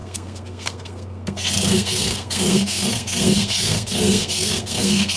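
Sandpaper on a scrub block rubbed quickly back and forth across metal guitar frets through a steel fretboard guard, crowning the frets. The strokes start about one and a half seconds in and come about three a second, after a few light clicks.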